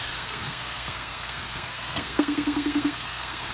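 Pork cutlets sizzling in a frying pan, a steady hiss. A short, low, rapid stuttering buzz, under a second long, sounds at the start and again just under two and a half seconds in.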